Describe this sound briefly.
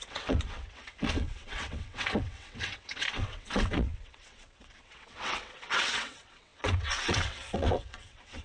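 Wooden poles knocking and thudding irregularly as they are shifted and set across the top of a log wall.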